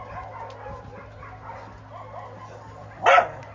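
Dogs making faint whines and yips, then one short, loud bark near the end.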